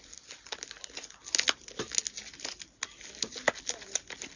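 Pink homemade slime being kneaded and stretched by hand, giving a run of irregular small clicks and crackles.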